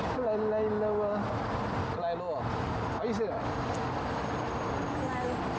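Road traffic at a busy intersection: cars and trucks passing with a steady road noise, and people's voices over it.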